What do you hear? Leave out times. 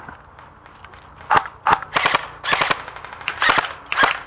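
Airsoft guns firing.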